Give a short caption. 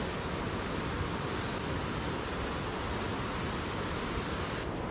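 Mountain stream rushing steadily over rocks.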